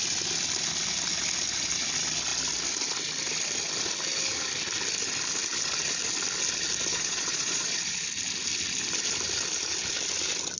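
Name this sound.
water tap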